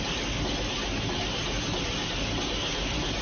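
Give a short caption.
Loaded open-top coal freight wagons rolling past on the rails, a steady, unbroken running noise of wheels and wagons, with faint thin high squeals now and then.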